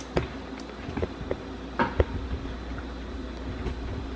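Handling noise as a phone camera is carried across a kitchen and set in place: a few short knocks and bumps, two of them close together about two seconds in, over a steady low hum.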